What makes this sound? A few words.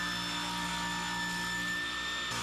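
table saw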